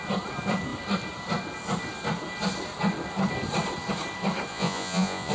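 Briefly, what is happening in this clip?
GWR steam locomotive pulling away with its train.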